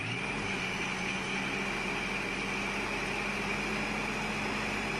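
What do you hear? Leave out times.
Freshly tuned-up truck engine idling.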